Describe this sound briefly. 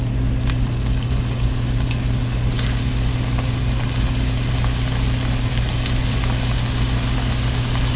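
Breaded chicken patties shallow-frying in hot vegetable oil in a skillet: a steady sizzle with scattered pops and crackles. It grows gradually fuller and louder as more patties go into the oil.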